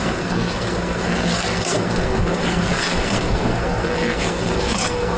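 Blackfin tuna fillets being handled on a concrete fish-cleaning table, with three sharp clicks or knocks about one and a half, three, and four and a half seconds in. Behind them are a steady low hum and trickling water.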